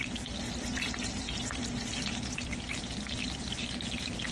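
Brook trout fillets frying in hot oil in a pan: a steady sizzle dotted with many small crackles and pops.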